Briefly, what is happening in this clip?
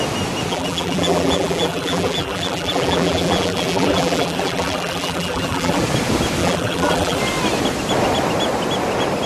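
Surf breaking and washing up a beach: a continuous rush of foaming water that swells and eases as each wave runs in and drains back.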